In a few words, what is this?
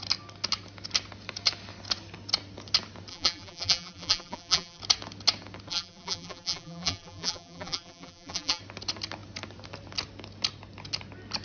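bone scraper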